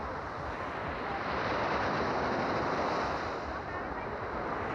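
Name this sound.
ocean waves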